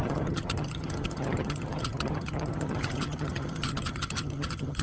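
2020 Voodoo Bizango hardtail mountain bike riding down a dirt trail: the tyres rumble over the ground while the bike gives off a steady stream of sharp rattles and clicks. Wind noise on the microphone.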